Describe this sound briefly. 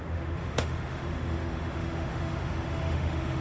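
Tennis ball struck by racket strings in a clay-court rally.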